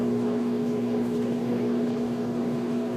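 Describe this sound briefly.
Aquarium pump running: a steady hum with several constant tones over a wash of moving water.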